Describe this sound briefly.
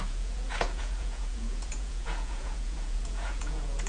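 Typing on a computer keyboard: irregular, scattered key clicks.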